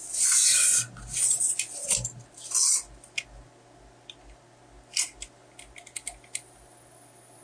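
Crinkly rustling of a thin plastic acetate sheet and craft foam being pressed and handled, in three short bursts, followed by a few faint clicks.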